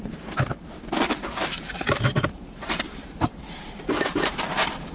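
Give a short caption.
Irregular clicks, knocks and rustling of things being handled.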